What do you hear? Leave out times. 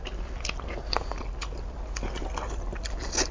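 Close-miked chewing and biting of food in a person's mouth: many short, irregular clicks.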